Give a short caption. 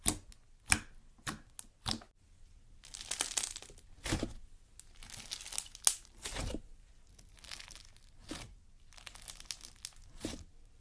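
Fingers poking and squeezing fluffy slime, making sharp wet pops and clicks as air pockets burst.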